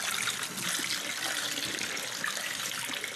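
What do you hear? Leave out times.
Kitchen tap running into a bowl in a stainless-steel sink, with irregular splashing as hands rub and rinse raw chicken pieces in the water and tip it out into the sink.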